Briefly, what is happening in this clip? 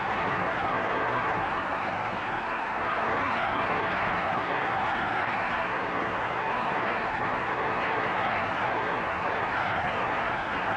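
Large boxing crowd in an open-air stadium cheering and yelling together.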